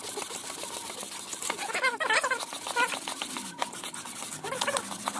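Aluminium cylinder head of a 140 cc pit-bike engine rubbed back and forth on wet 180-grit sandpaper over flat glass: a steady wet rasp of hand lapping, skimming the head's gasket face to raise compression. A few short high squeaks come through about two, three and five seconds in.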